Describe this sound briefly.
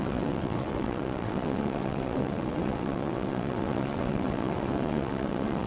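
A car driving steadily along a narrow country lane: a constant rumble of tyres on the road with a low engine hum underneath.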